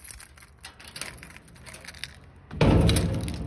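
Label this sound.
metal gate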